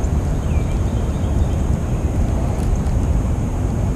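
Outdoor ambience: a steady low rumble and hiss, with a few short, faint bird chirps.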